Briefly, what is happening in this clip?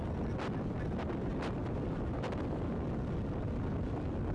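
Wind blowing across the microphone on a moving ferry, over the steady low running of the boat's engine and water.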